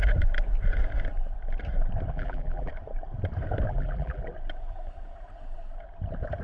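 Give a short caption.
Scuba breathing heard underwater through a regulator.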